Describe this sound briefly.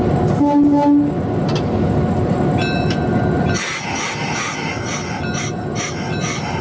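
Cab interior of an EMD GP9 diesel-electric locomotive.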